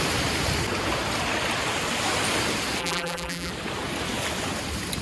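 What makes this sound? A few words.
ocean waves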